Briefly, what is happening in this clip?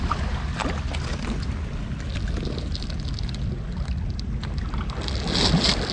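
Wind rumbling on the microphone over the wash of surf on the shore.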